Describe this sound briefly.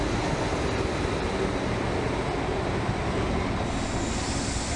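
Adelaide Metro 3100-series diesel railcar running close past on a curve: its diesel engine and the wheels rumbling on the rails, loud and steady.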